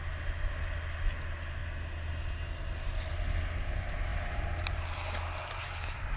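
Fendt 939 tractor running steadily under load while pulling a strip-till rig, over a steady low rumble. A few brief clicks come about four and a half seconds in.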